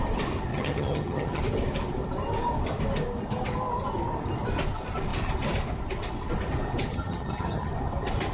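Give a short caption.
Cab noise of a truck driving on a very rough dirt road: a steady engine drone under constant rattling and knocking as the cab shakes over the ruts.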